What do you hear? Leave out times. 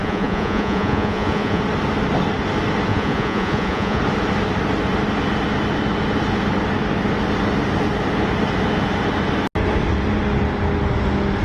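Heavy diesel machinery running with a steady droning hum.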